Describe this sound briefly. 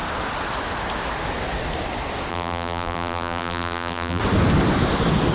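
Thunderstorm: steady heavy rain with rolling thunder.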